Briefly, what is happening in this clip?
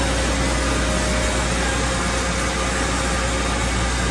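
Powered-up Doosan Puma TT1800SY CNC turning center idling: a steady low hum under an even hiss, with a faint steady whine.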